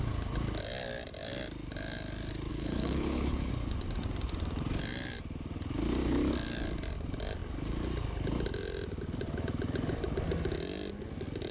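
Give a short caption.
Dirt bike engine heard close up from the bike itself, revving up and down again and again while riding a rough, twisting woods trail, with knocks and clatter from the bike over the bumps.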